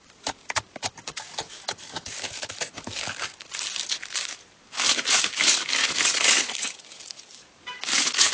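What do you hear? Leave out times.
Hands poking, pressing and squeezing slime, making dense wet crackling and popping as trapped air bursts. It comes in several runs broken by short pauses.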